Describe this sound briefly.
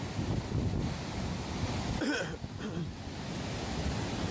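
Heavy sea surf breaking and foaming over black lava rocks: a loud, continuous rush of water, with wind buffeting the microphone.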